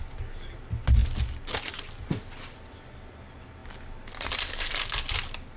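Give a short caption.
Foil wrapper of a trading card pack being torn open and crinkled in the hands, in two spells of crinkling.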